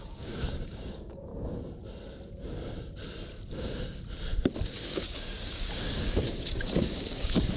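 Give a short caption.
Water sloshing and splashing around a stand-up paddle foil board as it is paddled, with wind on the microphone.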